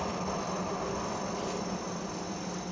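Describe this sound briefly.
Interior running noise of a two-car light-rail train on its track: a steady rumble of wheels and running gear that slowly fades as the train slows into a stop.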